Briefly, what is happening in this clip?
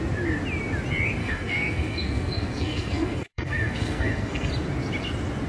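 River whitewater rushing steadily through a narrow rock canyon.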